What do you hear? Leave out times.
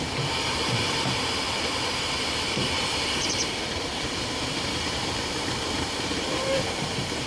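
Triple-expansion marine steam engine being warmed through: a steady hiss of steam from the open drain cocks that swells and eases, with a few light clicks and knocks.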